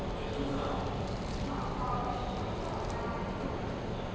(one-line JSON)
{"title": "Taoyuan Station, Taoyuan City, Taiwan - walking in the Station", "date": "2016-10-12 18:11:00", "description": "From the train station to the platform, Station broadcast message sound, The train leaves", "latitude": "24.99", "longitude": "121.31", "altitude": "101", "timezone": "Asia/Taipei"}